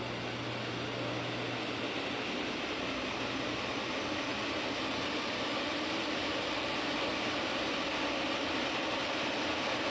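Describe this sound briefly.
Steady whirring machine noise from a running Vitronics XPM3 820 reflow oven, growing gradually louder as its hood rises open.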